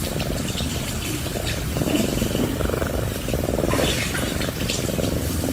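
Sphynx cat purring close to the microphone, faint and steady, swelling and easing in rhythm with its breaths.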